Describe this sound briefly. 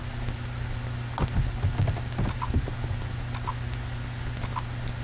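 Computer keyboard and mouse clicks: a dozen or so sharp, irregular clicks, some in quick pairs, over a steady low electrical hum.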